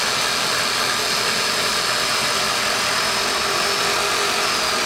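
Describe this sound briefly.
DeWalt jigsaw (saber saw) cutting a circular hole through plywood.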